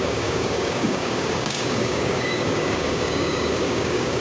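Steady fan-like rushing noise with a faint high-pitched whine running through it, and a brief rustle about one and a half seconds in.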